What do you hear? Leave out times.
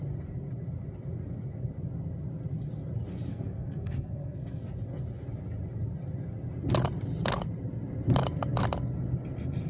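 Car driving slowly, with a steady low engine and road rumble heard from inside the cabin.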